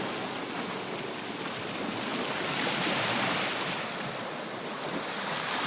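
Sea water washing and surging against shoreline rocks, a steady rushing that swells louder about two and a half seconds in and again near the end.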